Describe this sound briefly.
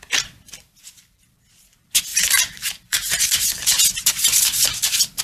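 A deck of tarot cards being hand-shuffled.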